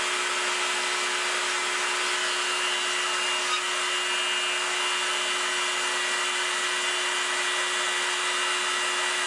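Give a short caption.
Proxxon MF 70 micro milling machine with CNC conversion milling aluminium: the small spindle motor runs steadily with a high whine over a constant hiss.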